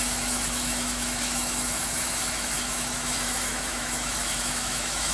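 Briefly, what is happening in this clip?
An industrial stainless-steel basket washing machine running: a steady, even rush of noise with a low hum that drops out now and then.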